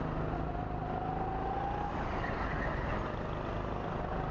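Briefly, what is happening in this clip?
Go-kart motor heard from onboard at racing speed, its pitch climbing and dropping repeatedly as the kart accelerates down the straights and slows for the corners, over a heavy rumble of the kart's running noise.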